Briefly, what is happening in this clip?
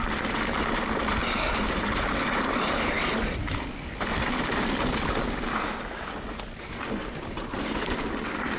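Mountain bike ridden fast down a dirt trail: a steady rumbling rush of wind on the microphone, with tyre noise on the dirt and frequent knocks and rattles from the bike over bumps.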